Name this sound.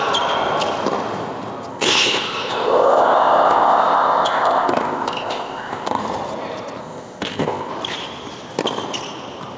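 tennis rally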